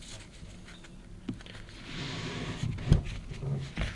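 Trading cards being handled and flipped through in the hands: soft sliding rustles of card stock, with a couple of short low knocks about three and four seconds in.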